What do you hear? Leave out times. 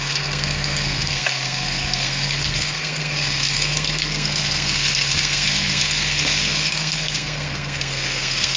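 Escorts Digmax backhoe loader's diesel engine running, its pitch rising and falling as the hydraulics work, while the backhoe bucket drags and crushes dry brush and branches with crackling and occasional sharp snaps.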